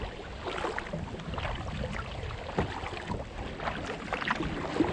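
Water splashing and lapping from kayak paddle strokes on choppy river water, in irregular splashes, over a steady low rumble of wind on the microphone.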